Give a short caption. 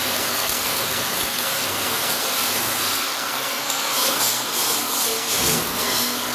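Steady workshop machine noise.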